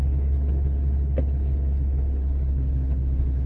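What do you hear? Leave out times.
Car driving on a snow-covered road, heard from inside the cabin: a steady low rumble of engine and tyres, with a few faint clicks.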